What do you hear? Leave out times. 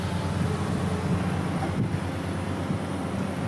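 Kato 20-ton mobile crane's diesel engine running at raised speed while the crane hoists a load.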